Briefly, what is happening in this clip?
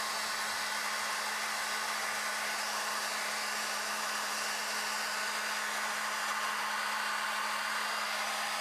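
Blow dryer running steadily while drying a dog's fur: a constant rush of air with a steady motor hum underneath.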